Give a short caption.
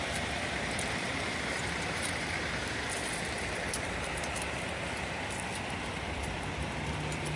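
Steady engine and traffic noise of semi-trucks running at a truck-stop fuel island.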